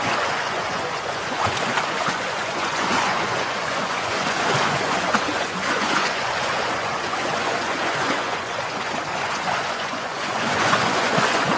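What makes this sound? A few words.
boat wake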